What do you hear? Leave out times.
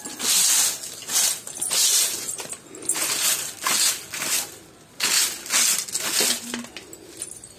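Short-handled bundle broom sweeping dry leaves across paving stones.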